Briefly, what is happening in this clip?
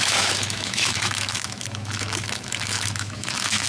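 Plastic-packaged Christmas decorations being handled, crinkling in several bursts over a steady low hum.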